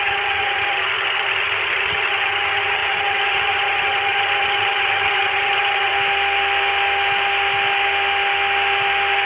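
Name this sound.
electrical hum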